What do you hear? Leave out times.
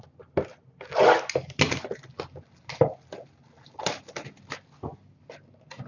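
A cardboard hockey-card blaster box being torn open and its packs handled: irregular tearing and rustling of cardboard and wrappers.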